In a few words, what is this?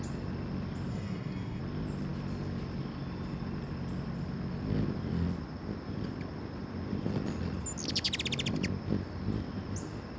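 hummingbird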